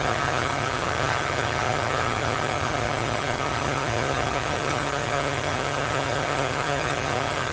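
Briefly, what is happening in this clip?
Wood-Mizer portable sawmill running steadily, a low hum with a steady higher whine over it, and a few light knocks as slabs are handled.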